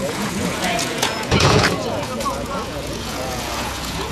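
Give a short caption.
Indistinct voices of people standing around outdoors.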